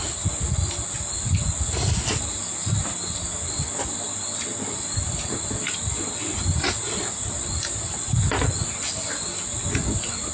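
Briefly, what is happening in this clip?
Crickets chirping steadily, with close-up hand-eating sounds over them: soft chewing and now and then a sharp click against a metal plate.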